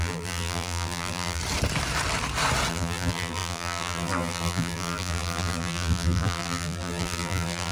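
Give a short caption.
A hand in a plastic glove rubs a lemongrass and salt marinade into whole Indian mackerel in a bowl. The glove crinkles and the fish squish wetly, with a few louder bumps against the bowl.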